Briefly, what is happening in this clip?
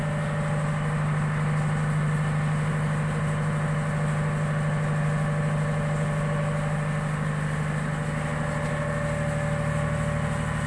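Ship's diesel machinery running with a steady low drone and a faint higher hum.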